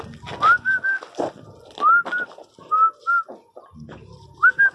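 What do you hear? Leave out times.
Miniature pinscher whining.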